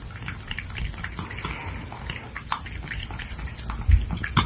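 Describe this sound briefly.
A cat lapping water from a pet water fountain, faint quick licking clicks.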